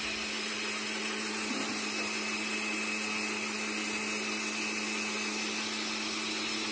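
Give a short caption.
Countertop blender puréeing chopped red peppers: after a few light knocks as the pieces go into the jug.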